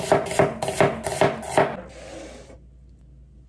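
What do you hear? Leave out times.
Kitchen knife slicing bell peppers into strips on a plastic cutting board.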